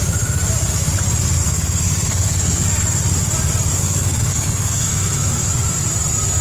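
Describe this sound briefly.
Steady low rumble with a constant high-pitched whine above it and a few faint ticks.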